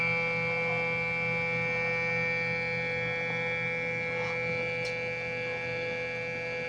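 Stepper motor on a homemade mini CNC's Y axis, giving a faint, steady electrical whine on one even pitch while it is driven on a first test move.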